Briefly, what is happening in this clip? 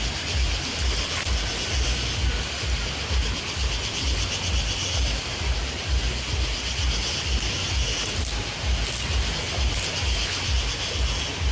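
Insects chirring steadily in a high, even drone, over a low pulsing rumble, with a few faint clicks.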